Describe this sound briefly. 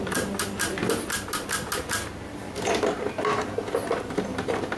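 Hard parts being handled during a blender repair.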